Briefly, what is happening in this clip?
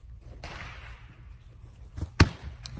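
Feet scuffing and thudding on artificial turf as a football long snapper blocks a rusher right after the snap.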